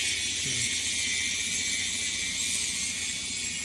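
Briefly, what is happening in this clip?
Steady outdoor background noise: an even high-pitched hiss with a low steady hum beneath it, and no distinct event.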